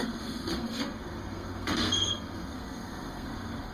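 Roland wide-format sign cutter/plotter powering up: a few light mechanical clicks, a louder knock with a brief metallic ring about two seconds in, then a steady low hum from the running machine, a sign that the auction-bought plotter works.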